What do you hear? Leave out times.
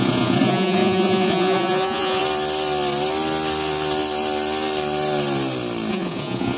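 Small model-aircraft engine on an RC float plane starting up abruptly and running steadily.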